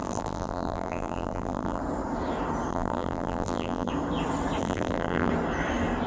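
Outdoor ambience: birds chirping in short, high calls over a steady background hiss, with a cluster of chirps in the middle.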